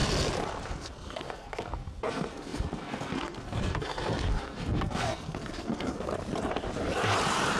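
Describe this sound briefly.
Hockey skate blades scraping and carving on ice, with a few sharp clicks of sticks on the puck.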